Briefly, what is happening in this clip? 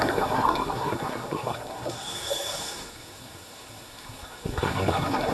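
Scuba diver breathing through a regulator underwater.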